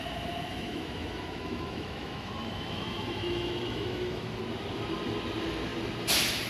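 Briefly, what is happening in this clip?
JR West 225 series and 223 series electric multiple-unit train pulling out of the platform and gathering speed, its traction motors whining with tones that rise slowly in pitch over a steady rumble of wheels on rail.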